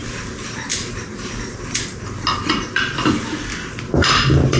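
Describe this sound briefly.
Metal clinks and clanks as a disc brake caliper and its bolts are handled on a concrete floor: scattered light ticks.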